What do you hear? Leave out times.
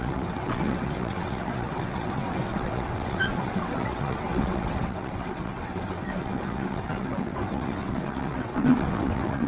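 Steady low background hum and hiss.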